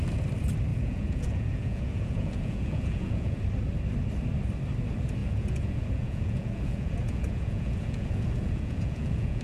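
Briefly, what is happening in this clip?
Steady low rumble of a Thalys TGV high-speed train running at speed, heard inside the passenger coach, with a few faint ticks from the coach.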